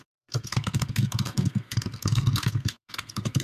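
Computer keyboard typing: a rapid run of keystrokes as a line of text is entered, with brief pauses about a third of half a second in and again about two and a half seconds in.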